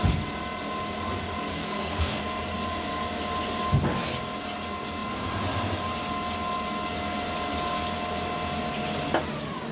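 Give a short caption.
Kovosvit Compact A35 CNC lathe running a machining cycle with flood coolant spraying: a steady whine in several tones over a hiss, with a few short knocks.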